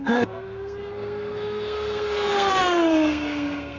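Great Planes Revolver electric RC airplane passing at high speed: the whine of its 16x16 propeller, driven by an AXI outrunner motor, grows louder, drops in pitch as the plane goes by about three seconds in, and carries on lower as it flies away. A few sharp knocks in the first half-second.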